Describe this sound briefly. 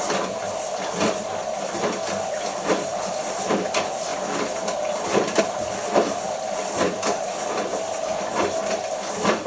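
Siemens iQ front-loading washing machine in the early wash stage, its drum turning with shirts tumbling inside.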